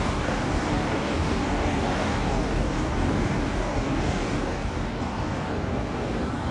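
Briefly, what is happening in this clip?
Steady rumble and rushing noise aboard the Interislander ferry Kaiarahi under way: engine drone with wind and water noise.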